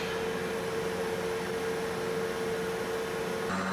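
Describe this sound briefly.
Steady electric hum of a vacuum lifter's pump and drive.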